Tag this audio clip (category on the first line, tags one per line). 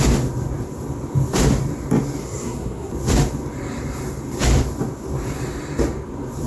Sound effects > Objects / House appliances
Phone-recording
cloth
foley
swoosh